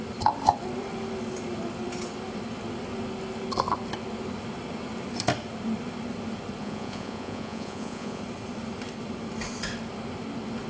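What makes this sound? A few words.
pot and pan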